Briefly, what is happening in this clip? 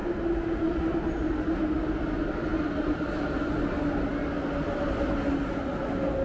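Metro train pulling into an underground station and braking: a steady rumble with a whine that falls in pitch as the train slows.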